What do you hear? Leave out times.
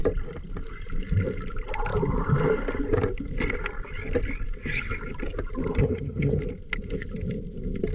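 Muffled underwater sound from a camera in its housing during a night dive: low churning water noise with many scattered clicks and crackles, and a couple of short hissing rushes of water or bubbles.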